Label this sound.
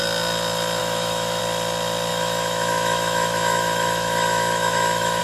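refrigerator compressor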